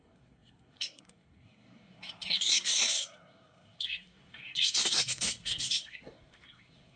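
Budgerigar giving rasping squawks: a few short ones, then two longer, louder ones about two and four and a half seconds in.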